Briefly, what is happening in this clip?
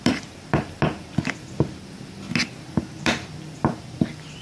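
A metal spoon stirring curry powder and sauces into a thick paste in a small glass bowl.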